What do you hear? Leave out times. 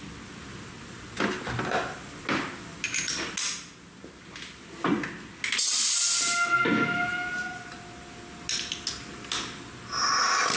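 Metal hand tools and loose nuts clinking and clattering against the transmission casing while the cover nuts are being removed. The sound is a string of sharp clicks and knocks.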